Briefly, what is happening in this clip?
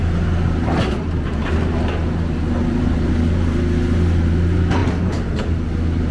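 Hyundai Robex 290LC excavator's diesel engine running steadily under working load, heard close to the engine hood.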